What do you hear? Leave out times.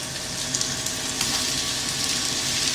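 Melted butter sizzling quietly and steadily in a frying pan as flour-coated pieces of beef are added to fry.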